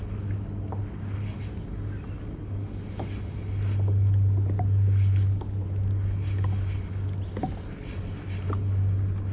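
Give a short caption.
Spinning reel being cranked to retrieve a lure from a kayak: a low steady hum with scattered light ticks.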